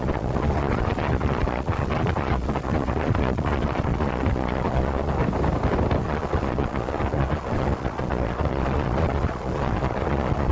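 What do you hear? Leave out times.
Steady wind buffeting the microphone on an open speedboat under way, over the boat's engine and the rush of water along the hull.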